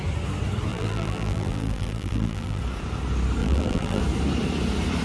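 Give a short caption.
Concrete mixer truck's diesel engine running as it drives slowly in busy street traffic, with motorcycle and car engines around it, a steady low rumble throughout.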